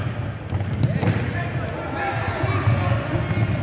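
Children's voices shouting and calling over one another in an echoing sports hall, with the thud of a football being kicked and feet on the wooden floor.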